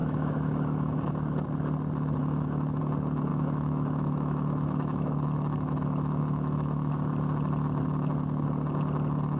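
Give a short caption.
Motorcycle engine running at a steady cruising speed, with wind rushing over the bike-mounted microphone. The engine note holds nearly constant, with little change in revs.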